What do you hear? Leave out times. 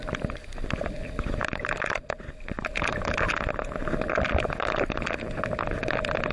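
Underwater sound of a coral reef picked up by a submerged camera.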